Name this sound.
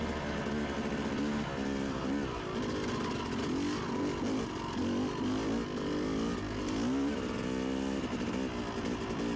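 dirt bike engine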